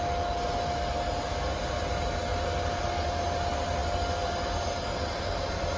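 Steady machine noise: a deep rumble and hiss with a steady whine held on one pitch, unchanging throughout.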